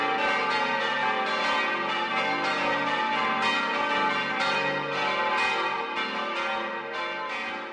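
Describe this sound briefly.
Church bells ringing: several bells are struck over and over, their tones overlapping.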